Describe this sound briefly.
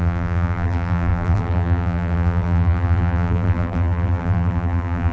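Outdoor ambience on a walk: a steady low rumble.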